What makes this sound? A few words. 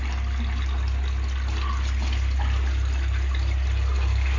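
washing machine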